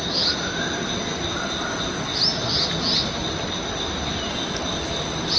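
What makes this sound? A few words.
bird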